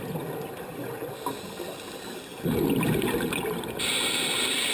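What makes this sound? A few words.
scuba regulator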